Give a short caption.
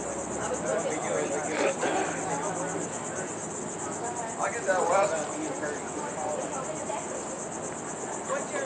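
Insect chorus outdoors in summer greenery: a steady, high-pitched buzzing that runs on without a break, with faint voices in the background.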